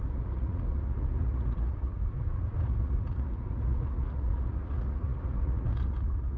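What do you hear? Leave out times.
Steady low rumble of engine and road noise inside a moving car's cabin.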